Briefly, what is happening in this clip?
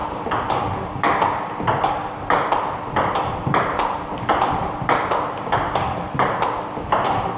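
Table tennis rally of backhand pushes.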